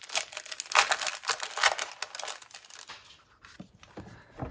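Mail packaging crinkling and rustling in irregular bursts as a package is opened by hand, thinning out after about three seconds.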